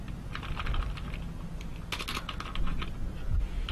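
Computer keyboard keys being typed: scattered taps, then a quick run of keystrokes about two seconds in.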